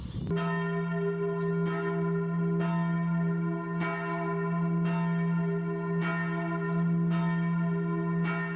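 Church bells ringing together, several bells striking in overlapping succession over a sustained low hum. The ringing cuts off abruptly near the end.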